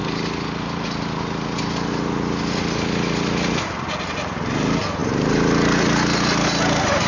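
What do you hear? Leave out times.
Small 9 hp go-kart engine running, its pitch climbing again and again as the kart speeds up across the grass and settling back in between.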